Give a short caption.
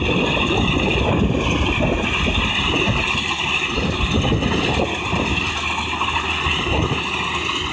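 Combine harvester running while harvesting in the field: a steady din of engine and threshing machinery.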